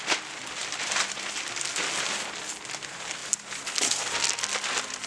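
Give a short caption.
Clear plastic sheeting crinkling and rustling as it is dragged over the PVC hoops of a cold frame, a dense crackle broken by many sharper crackles.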